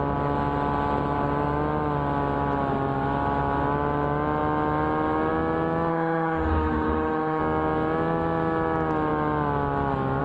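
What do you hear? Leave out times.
The motor and propeller of an FPV flying wing, heard from its onboard camera over rushing wind, running with a steady whine that drifts up and down in pitch as the throttle changes on the landing approach.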